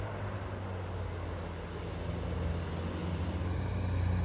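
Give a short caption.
SUV engines revving under load as off-roaders climb out of a shallow river onto sand.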